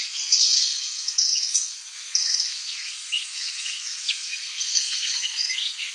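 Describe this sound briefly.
Small songbirds chirping and calling: many short, high chirps and arched whistled notes, overlapping and coming thick and fast, over a faint steady high hiss.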